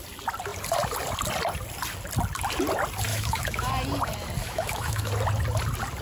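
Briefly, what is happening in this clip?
Water trickling and splashing in a continuous, irregular patter, with occasional low rumbles.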